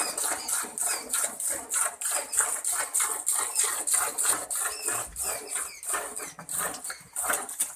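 Jets of milk squirting into a steel pail as a cow is milked by hand, a rhythmic hiss of about three to four squirts a second into the foam.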